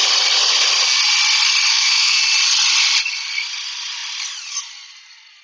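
WEN 10-inch sliding miter saw with its stock 40-tooth blade running at full speed and brought down through a wooden board. The motor is switched off about three seconds in, and the blade winds down and fades away.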